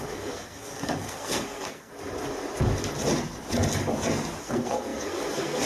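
Mineral wool insulation being pushed and tucked by hand between timber floor joists: irregular rustling and handling, with scattered knocks against the wood, the sharpest about two and a half seconds in.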